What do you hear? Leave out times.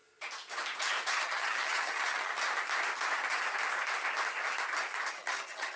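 The last notes of a jazz quartet die away faintly.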